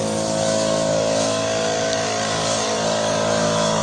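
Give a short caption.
Electric pump of a battery-powered knapsack sprayer running with a steady, even hum while its wand sprays the eggplant leaves.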